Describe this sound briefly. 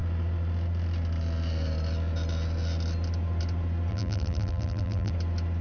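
Massey Ferguson 8470 tractor engine heard from inside the cab, running steadily under load while pulling an eight-furrow plough.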